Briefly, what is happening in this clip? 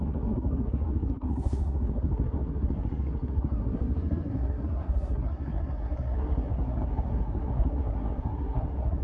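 Motorcycle engine running steadily at low speed, with a rapid even pulse.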